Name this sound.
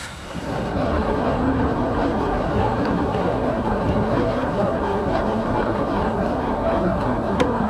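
alarm, car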